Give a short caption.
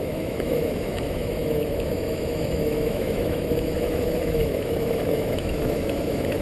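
Segway's electric drive whining steadily as it rolls along.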